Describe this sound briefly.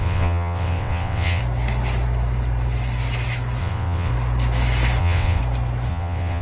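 Fabric rustling with scattered soft clicks and knocks as football clothing and gear are handled and put on, over a steady low hum.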